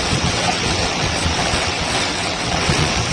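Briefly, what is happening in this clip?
Steady, loud rushing noise of a passenger train running at speed, heard from inside the coach.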